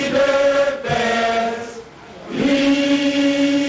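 A group of voices chanting in unison on long held notes, in two phrases with a short dip between them.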